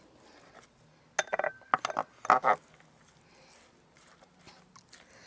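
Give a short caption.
Large kitchen knife chopping and rocking through minced mutton on a wooden cutting board: a few scattered knocks of the blade against the board.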